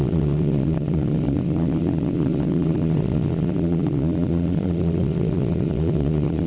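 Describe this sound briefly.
Cabin noise of a Boeing 747-400's General Electric CF6-80C2 turbofans at takeoff thrust, heard from a window seat over the wing during liftoff and initial climb. It is a loud, steady rumble with a low, even drone.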